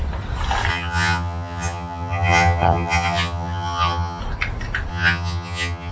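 Shiba Inu eating dry food from a plastic slow-feeder bowl: irregular clicks and crunches of kibble against the bowl, over a low steady rumble.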